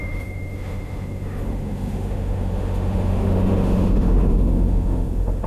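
Car engine running low and steady as the car rolls slowly over snow-packed streets, heard from inside the cabin. The rolling noise swells and fades again past the middle.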